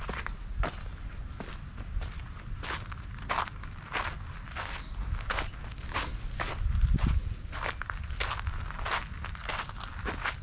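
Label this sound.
footsteps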